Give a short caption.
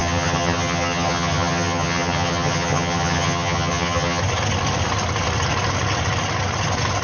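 First-generation Chevrolet Camaro drag car's V8 running loud and steady.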